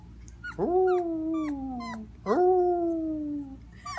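Cocker spaniel puppy howling: two long drawn-out howls, each starting with a sharp rise and then sliding slowly down in pitch, with a short break between them.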